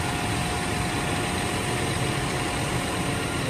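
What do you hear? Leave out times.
Scania P360 hooklift truck's diesel engine running at idle while the hydraulic hook arm is worked.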